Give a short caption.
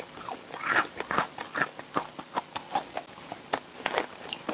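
Close-miked eating sounds: a person biting and chewing, with dense sharp crackling clicks throughout.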